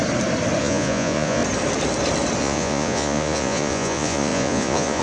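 Steady rushing of a shallow river flowing over stones, an even, unbroken noise.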